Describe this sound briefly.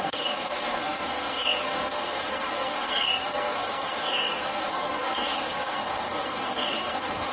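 Insect chorus: a steady high-pitched trilling hiss with faint regular pulsing.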